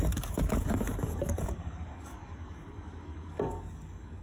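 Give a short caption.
Unboxing handling sounds: a cardboard box and paper being scraped and rustled.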